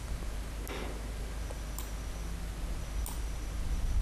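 Computer mouse clicking: four short, sharp clicks spread over a few seconds, faint against a low steady room hum.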